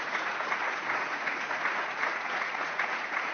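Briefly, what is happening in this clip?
Audience applauding.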